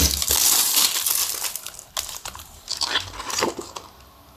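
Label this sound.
plastic wrap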